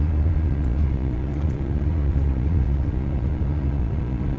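Steady drone of an airliner cabin in flight: a deep, even rumble of the engines and rushing air, with a faint steady hum of a few tones above it.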